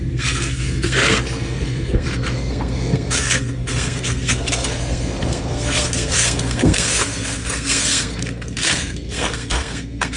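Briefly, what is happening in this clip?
Pork cutlets being pressed and turned in panko breadcrumbs and egg wash on paper plates: irregular crunching, rustling and scraping of crumbs and plates, over a steady low hum.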